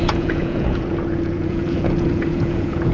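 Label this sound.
outboard motor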